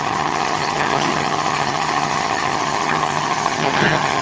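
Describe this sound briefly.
Iveco Acco side-loader garbage truck's diesel engine running as the truck creeps along and pulls away, its revs rising and falling.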